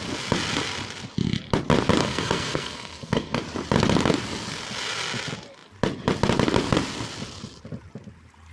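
Fireworks display: volleys of sharp bangs from aerial shells bursting overhead, several bangs in quick succession per volley, with a hiss between them. The volleys die away near the end.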